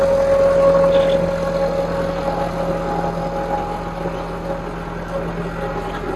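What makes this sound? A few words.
tractor engine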